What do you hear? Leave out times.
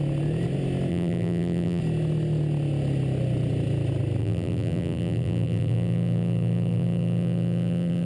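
A 2003 Kawasaki Ninja 250's parallel-twin engine running on the move. Its pitch climbs and falls with the revs, dropping sharply a few times between gears.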